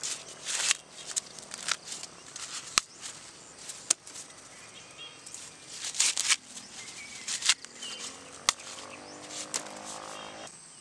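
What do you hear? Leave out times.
Dry corn husks and leaves rustling and tearing in irregular bursts as ears of corn are husked by hand, with a few sharp snaps.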